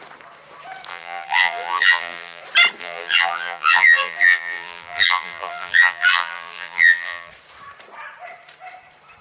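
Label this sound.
dog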